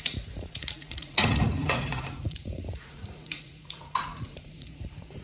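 Wire skimmer clinking against the wok and plate as fried chicken pieces are lifted out, scattered sharp clicks with one louder clatter about a second in, over the faint crackle of the hot frying oil.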